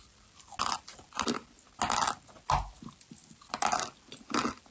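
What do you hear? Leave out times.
Dry chalk being bitten and chewed: a long string of short, crisp crunches, one after another with brief pauses between.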